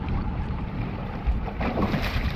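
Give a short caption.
Steady wind and water noise on a small open fishing boat.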